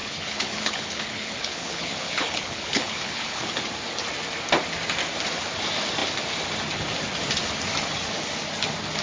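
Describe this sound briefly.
Heavy rain and hail pouring down, a steady dense hiss broken by many irregular sharp knocks of hailstones striking hard surfaces, more frequent in the later part.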